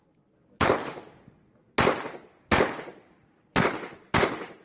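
Smith & Wesson 929 9mm revolver fired five times, the later shots coming in two quick pairs, each shot ringing out briefly.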